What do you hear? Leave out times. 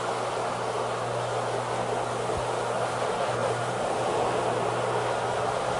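Cimex Cyclone R48 triple-brush rotary carpet machine running steadily, its motor humming under the even scrubbing noise of its brushes turning on the carpet.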